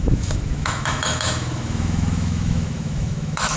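Metal parts of an electric hand drill's gear head clinking and tapping as they are handled and fitted back together. There are a few sharp clinks about a second in and another quick cluster near the end, over soft handling noise.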